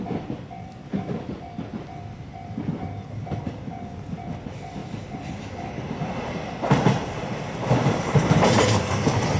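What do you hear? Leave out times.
A JR Kashii Line train passing a level crossing.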